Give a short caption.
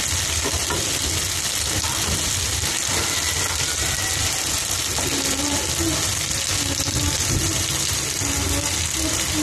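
Hot oil sizzling steadily around discs of glutinous rice (xôi chiên) shallow-frying in a pan, with scattered sharp crackles and pops.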